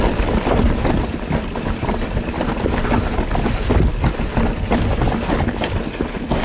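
Mountain bike riding down a dirt forest singletrack: tyres rolling over the ground under a constant low rumble, with frequent knocks and rattles from the bike as it goes over roots and rocks.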